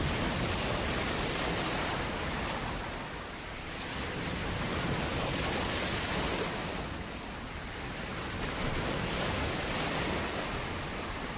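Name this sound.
waves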